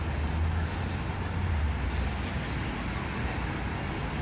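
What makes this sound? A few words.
city ambience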